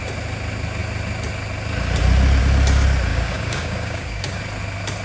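Loaded diesel tipper truck's engine idling, swelling louder for about a second and a half around the middle. Faint ticks sound a little under a second apart over it.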